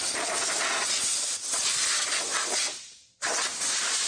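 Compressed-air blow gun hissing steadily as it blasts dust and loose debris off a tractor engine. The blast trails off about three seconds in, then cuts back in sharply a moment later.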